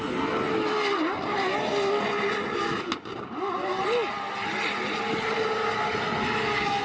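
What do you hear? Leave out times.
Drift car engine at full throttle, its pitch rising and falling over and over as the driver works the revs through the slide, over the hiss and squeal of tyres spinning sideways on asphalt.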